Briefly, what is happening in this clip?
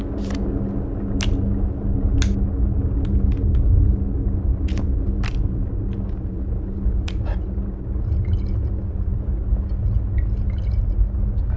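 Low, steady rumbling drone with a few held hum tones, the sound-design bed of a horror film.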